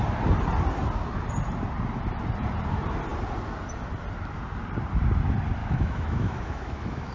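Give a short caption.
Road traffic on a busy city street.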